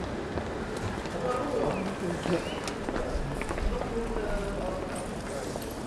Gabriel Péri / Franklin, Saint-Denis, France - Outside Carribean Restaurant, 32 R. Gerard Péri
This recording is one of a series of recording mapping the changing soundscape of Saint-Denis (Recorded with the internal microphones of a Tascam DR-40).